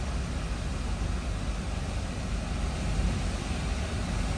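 Hurricane-force wind and rain buffeting a car, heard from inside the cabin. It is a steady rushing noise with a heavy low rumble that wavers with the gusts.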